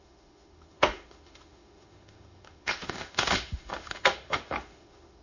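A deck of tarot cards being handled: one sharp tap about a second in, then a run of quick slaps and rustles of the cards being shuffled for about two seconds.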